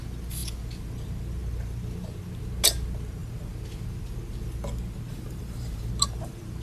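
Parts of a Carl Zeiss Standard microscope's substage being handled: three short clicks as the swing-out filter holder and condenser pieces are moved, the loudest about two and a half seconds in, over a low steady rumble.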